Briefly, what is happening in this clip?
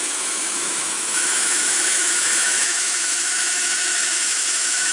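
Belt grinder running with a forged steel hammer head pressed against the abrasive belt.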